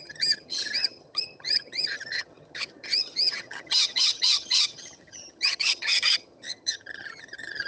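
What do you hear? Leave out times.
Parrots calling: rapid, high chattering and shrill screeches.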